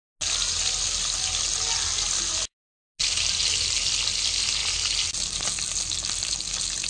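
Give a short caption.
Tilapia pieces frying in hot oil in a wok.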